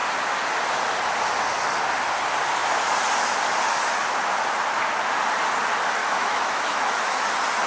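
Steady hum of road traffic on a busy city avenue, with no single vehicle standing out.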